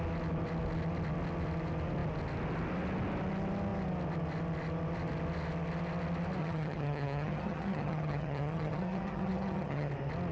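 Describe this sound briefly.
Blade 350 QX quadcopter's four brushless motors and propellers running loudly, heard from on board, the pitch rising and falling again and again as the throttle changes in flight.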